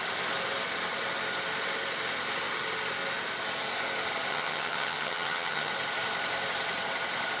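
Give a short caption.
Four-cylinder car engine idling steadily with the air conditioning running, with several steady high tones over the engine noise.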